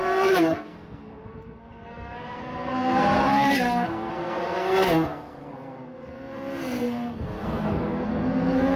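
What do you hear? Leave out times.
Modified saloon race cars passing close by one after another at speed, about eight in all, each engine note climbing as it approaches and dropping in pitch as it goes past.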